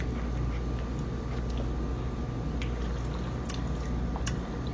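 Water poured in a thin stream from a bottle into a glass blender jar packed with mango chunks: a soft trickle with scattered drips, over a steady low hum.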